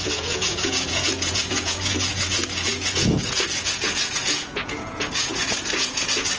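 Raw potato grated on a flat steel hand grater: quick, even rasping strokes, with a short break about four and a half seconds in before the strokes resume.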